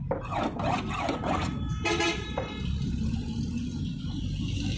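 Street traffic with vehicle horns honking, heard as a short burst of toots and sharp clatters in the first half, then a steady hum of traffic.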